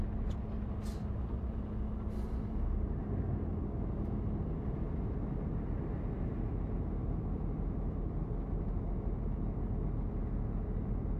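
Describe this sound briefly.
Steady engine and tyre rumble inside a lorry cab on the move.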